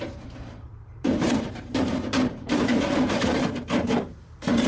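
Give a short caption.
Thin galvanized sheet-metal panels of a folding tent wood stove being handled and fitted together: a string of sharp clanks and knocks, some with a short metallic ring. It gives way to softer rustling and scraping as the stove goes into a canvas bag.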